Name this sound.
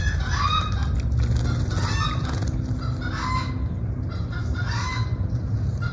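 bird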